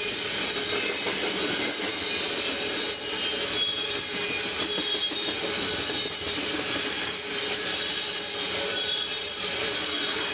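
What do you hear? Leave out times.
Freight train of loaded tank cars rolling past at close range: a steady, loud rumble and clatter of steel wheels on rail, with faint high-pitched squealing tones from the wheels coming and going.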